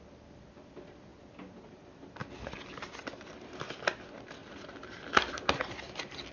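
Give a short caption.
A small cardboard ink carton being opened by hand.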